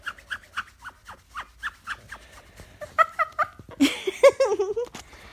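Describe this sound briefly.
Fingernails scratching along bedsheets in quick repeated strokes.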